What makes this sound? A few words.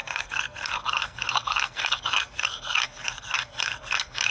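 sharpening stone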